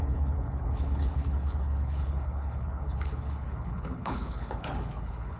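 A few light clicks and knocks of aluminum sheet being handled and bent on a hand bender, over a low steady hum that drops away about three and a half seconds in.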